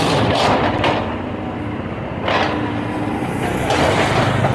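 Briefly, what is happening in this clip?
Backhoe loader's diesel engine running and working under load, its level rising and falling as the bucket digs soil from a trench and swings it over to dump into a tipper truck, with scraping and knocks from the bucket in the earth.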